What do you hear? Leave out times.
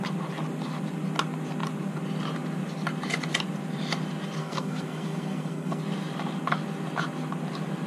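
Small white parts box and its screws being handled: light, irregular clicks, taps and scrapes of plastic packaging and small hardware, over a steady low hum.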